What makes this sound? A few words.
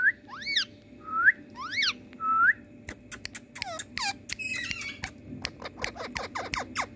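parakeet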